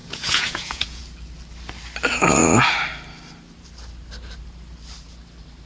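Handling noise of a paper instruction manual and the camera held over it: a few light rustles and clicks, then a louder, brief rustle about two seconds in.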